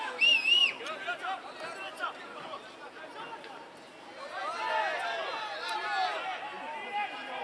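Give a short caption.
Several voices talking over one another, words indistinct.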